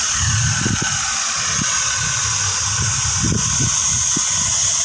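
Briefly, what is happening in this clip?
Backhoe loader's engine running at the work site, with a whine that rises and falls in slow arcs, under a steady high hiss.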